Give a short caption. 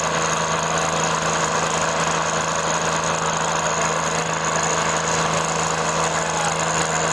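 Diesel tractor engines of a Swaraj 855 and an Arjun 605, running loud and steady at full throttle under heavy load as the two tractors pull against each other in a tug-of-war. The pitch holds level throughout with no revving up or down.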